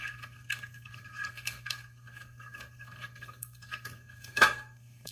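Scattered light metallic clicks and scrapes of a hand tool working the 10 mm bolts of an engine-bay exhaust heat shield, with one sharper click about four and a half seconds in. A steady low hum runs underneath.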